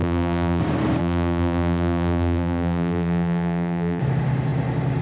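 BOMAG road roller's diesel engine running, its revs raised with the dashboard throttle button; the engine note shifts about halfway through.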